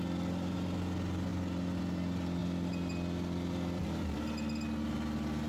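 Rice combine harvester's diesel engine running steadily while the machine drives through deep mud. About two-thirds of the way through, the engine note dips and settles at a changed pitch.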